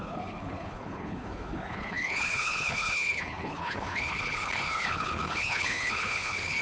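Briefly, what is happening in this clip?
Roller-coaster riders screaming over the rumble of the Expedition Everest coaster train on its track.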